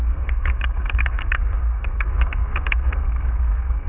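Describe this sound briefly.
Mountain bike riding over rough ground: a steady low wind rumble on the microphone under a constant run of clicks, knocks and rattles from the bike.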